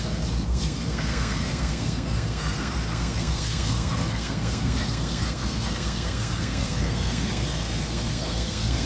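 Water from a hand-held hose spray nozzle hissing steadily onto a wet dog's coat as the shampoo is rinsed off.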